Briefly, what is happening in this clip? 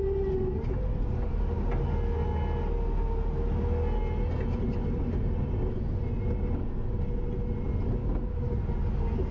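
Bobcat T650 compact track loader's diesel engine and hydraulics running hard, heard from inside the cab: a loud steady drone with a whine on top.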